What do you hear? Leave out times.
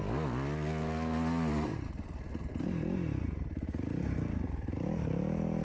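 Dirt bike engine heard from the rider's position, revving up and down repeatedly under throttle as it is ridden over rough ground.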